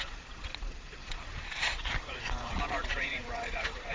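Shallow lake water splashing and sloshing in short strokes as a person wades, with a sharp knock about two seconds in. People's voices talk in the background from about halfway through.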